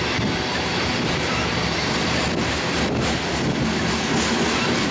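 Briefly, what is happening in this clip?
Loaded coal hopper cars of a freight train rolling past at a steady speed: a continuous, even rumble and clatter of steel wheels on the rails.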